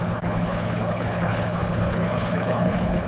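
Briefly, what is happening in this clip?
Case 6T-590 six-cylinder diesel engine of a 1982 Case 880C crawler excavator running steadily while the boom, stick and bucket are worked and the upper structure swings.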